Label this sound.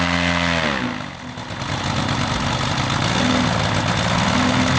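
paramotor engine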